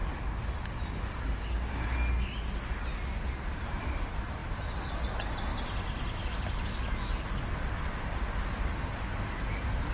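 Outdoor ambience: a steady low rumble with birds chirping faintly, including a high, thin note repeated rapidly for most of the time.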